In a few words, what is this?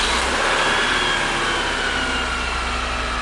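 car engine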